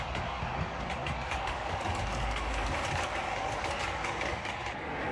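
OO gauge model train running along the track: a steady whir with quick clicks of the wheels over the rail joints, growing louder about four and a half seconds in as it comes close.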